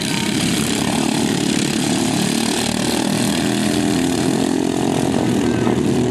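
Engines of several ride-on racing lawnmowers running hard together, a loud, continuous small-engine din whose pitch shifts as the mowers race around the course.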